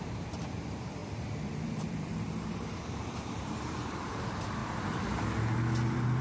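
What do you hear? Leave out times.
Road traffic.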